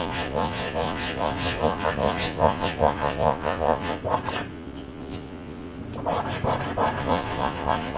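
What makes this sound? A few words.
scratchcard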